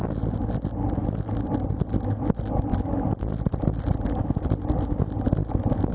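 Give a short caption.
Wind rushing over the microphone of a bike-mounted action camera at road-racing speed, with a steady hiss from the tyres on the wet road.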